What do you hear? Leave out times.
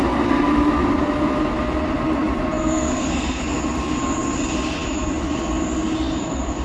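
Cologne Stadtbahn light-rail train pulling out of an underground station into the tunnel.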